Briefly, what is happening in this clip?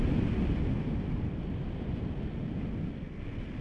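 Airflow of a paraglider in flight buffeting the camera microphone: a loud, uneven low rushing that swells and eases.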